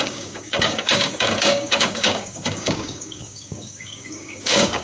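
Sharp plastic clicks and taps as the pick-up roller and its green plastic stopper are pushed and snapped into place inside a Canon MF5940 printer, followed near the end by one louder knock.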